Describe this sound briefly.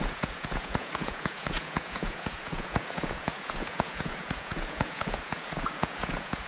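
Footsteps crunching on a gravel trail, many short sharp clicks in an uneven walking rhythm, over a steady hiss.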